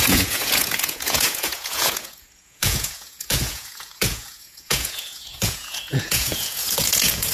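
Sharp chopping strikes of a digging tool cutting into the forest floor to open up a hole. The strikes are irregular at first, then come roughly one every two-thirds of a second.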